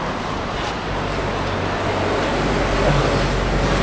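Street traffic noise: a motor vehicle's engine running close by, a steady low rumble that grows slightly louder in the second half.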